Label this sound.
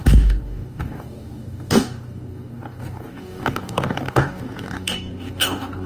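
sardine tin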